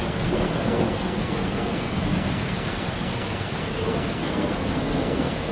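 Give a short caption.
Heavy rain pouring onto wet pavement, a steady hiss, with thunder rumbling low beneath it in swells.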